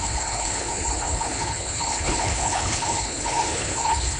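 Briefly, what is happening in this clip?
Steady, high-pitched drone of an insect chorus from the riverside vegetation.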